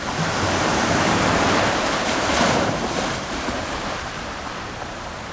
淡水海關碼頭, Tamsui Dist., New Taipei City - At the quayside
At the quayside, Tide
Binaural recordings
Sony PCM D50 + Soundman OKM II